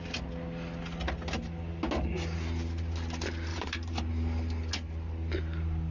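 Ignition key turned to start on a derelict Hitachi UH123 excavator: a series of sharp clicks and key rattles, the loudest a little over two seconds in, but the starter does not crank the engine. Only the starter relay clicks, typical of batteries too weak to turn the starter. A steady low hum runs underneath.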